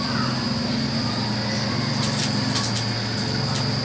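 Garlic frying gently in oil in a pan, with a few light clicks of a spoon and wooden spatula against the bowl and pan, over a steady low hum and a thin high whine.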